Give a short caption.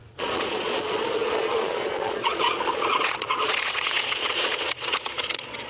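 Onboard go-kart audio.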